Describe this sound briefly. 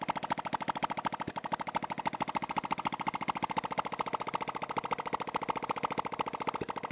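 Small single-cylinder four-stroke motorcycle engine of the C90 type running without its muffler, a rapid popping rattle coming from the open exhaust.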